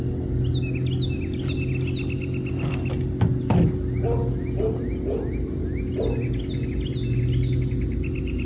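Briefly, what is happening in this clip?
Small birds chirping and calling again and again over a steady low outdoor rumble.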